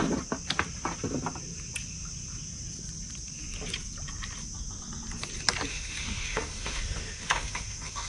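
Steady high-pitched insect drone over a low rumble of wind and water, with scattered small clicks and knocks from a spinning rod and reel being handled.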